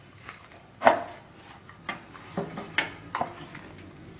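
Spatula stirring a wet mix of grated potato, carrot and onion with egg and flour in a glass bowl: irregular knocks and clicks against the bowl, the loudest about a second in, with several more after it.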